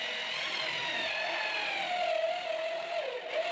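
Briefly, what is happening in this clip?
Electric drill with a 32 mm hinge boring bit boring a hinge cup hole into a laminated board.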